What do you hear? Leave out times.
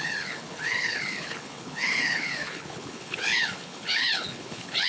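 An animal calling again and again.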